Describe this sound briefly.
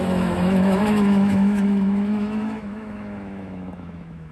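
Small slalom race car's engine revving hard through the cones.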